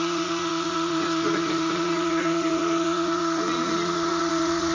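Small electric blower motor salvaged from a hot air rework station, spinning a pink plastic propeller: a steady motor hum with a rush of air. Right at the end it is switched off and the hum falls in pitch as it spins down.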